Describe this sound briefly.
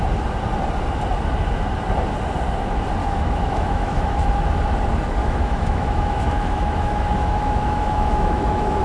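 Hankyu 8000 series electric train with Toshiba GTO-VVVF control running along the line, heard from inside the car.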